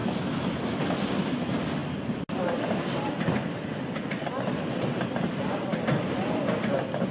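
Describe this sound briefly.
Freight train of autorack cars rolling past close by, a steady loud rumble of steel wheels on rail with clickety-clack over the rail joints.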